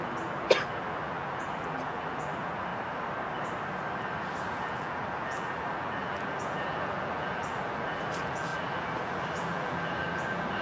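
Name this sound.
cough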